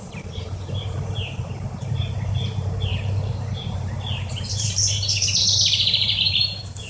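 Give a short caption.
American bullfrog croaking in deep repeated notes.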